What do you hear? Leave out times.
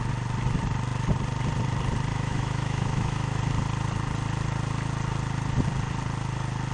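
Motor vehicle engine running steadily at a low, even speed, a constant hum with a few faint knocks.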